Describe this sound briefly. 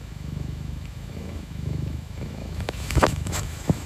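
Domestic cat purring steadily close to the microphone.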